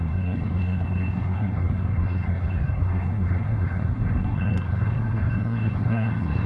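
BNSF diesel locomotives hauling a ballast train, their engines running with a steady low drone and a faint high whine above it.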